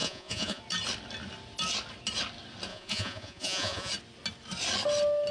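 A metal spatula scrapes and clinks against an iron kadai as it stirs peanuts frying in a little oil, with a faint sizzle underneath. Near the end a steady hum of several low tones comes in.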